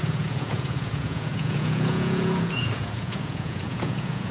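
A steady low engine hum, like a vehicle idling, with a few light ticks and knocks of boxes and gear being handled.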